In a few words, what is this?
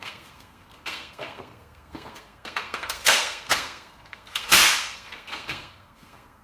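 rifle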